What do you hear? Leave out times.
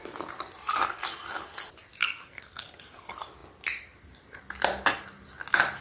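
Red slate pencils being bitten and chewed: many crisp crunches in quick, irregular succession as pieces snap off and are ground between the teeth.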